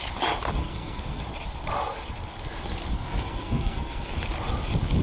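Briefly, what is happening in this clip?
Mountain bike ridden along a dirt trail, heard from a chest-mounted camera: wind buffeting the microphone and tyres rolling over the ground, with scattered clicks and rattles from the bike.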